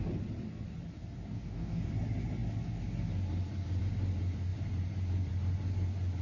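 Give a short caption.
A freshly swapped GM 4.8-litre LS V8 running steadily at idle, sounding healthy just after its first start.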